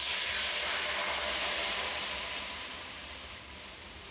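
Milk poured into a hot kadhai (wok) straight after roasting vermicelli in it, hissing and sizzling loudly as it hits the hot metal and flashes to steam. The hiss starts suddenly, peaks about a second in, and dies away gradually as the pan cools.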